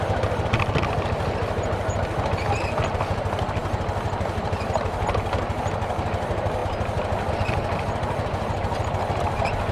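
7¼-inch gauge miniature steam locomotive running steadily along the track, heard from the cab: a continuous, fast, even running noise with scattered light clicks of the wheels on the rails.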